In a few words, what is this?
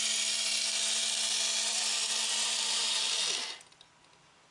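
sail winch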